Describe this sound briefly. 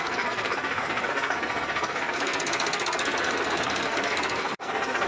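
Longtail canal boat engine running steadily.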